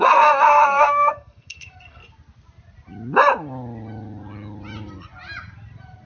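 A rooster crowing once, loud and wavering. About two seconds later a longer, lower animal call sweeps sharply up and then falls to a steady low note held for about a second and a half.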